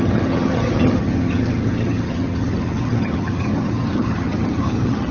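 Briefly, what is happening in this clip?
Steady hum of reef aquarium pumps with water running and trickling through the tank's circulation.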